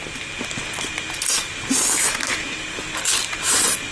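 Close mouth sounds of a person eating instant yakisoba noodles: about four short hissing slurps while chewing a mouthful, quiet in between.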